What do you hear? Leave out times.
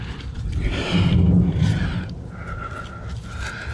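A rock climber breathing hard and fast close to a body-worn camera.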